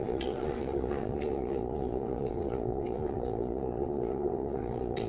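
Low steady room hum with a few faint clicks and soft squishes of saucy chicken pieces being handled over an aluminium foil tray.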